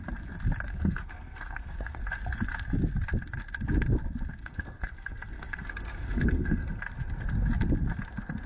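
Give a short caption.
Underwater sound through an action camera's waterproof housing: muffled, uneven low rumbling and sloshing of water moving past as the diver swims.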